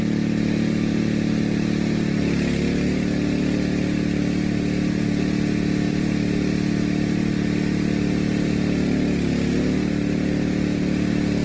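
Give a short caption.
A small pump engine running steadily at a constant speed.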